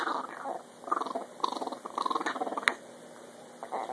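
Low, pulsing rumble from a pet, coming in several short bouts of about half a second each.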